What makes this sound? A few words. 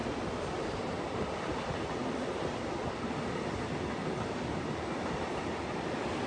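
freight train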